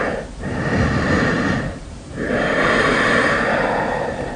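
A woman's Ujjayi yoga breathing: slow, audible breaths through a narrowed throat, a brief one at the start, another about a second in, and a longer one from about halfway through.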